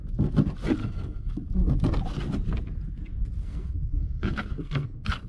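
Irregular knocks, clicks and scrapes of things being handled in a small fishing boat, over a steady low rumble.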